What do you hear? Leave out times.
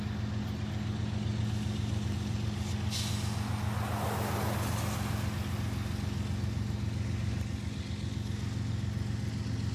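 Union Pacific freight train's diesel locomotives running as they pass, a steady low engine drone from several units in a row.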